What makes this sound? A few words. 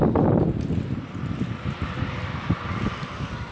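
wind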